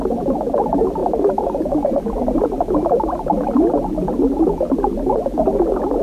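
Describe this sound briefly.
Steady underwater bubbling: a dense, unbroken stream of small bubbles, muffled, over a low rumble.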